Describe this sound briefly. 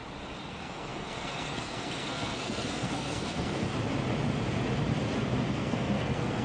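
Freight train of an EF65 electric locomotive and eight Taki 1000 tank cars passing close by, its wheels running on the rails.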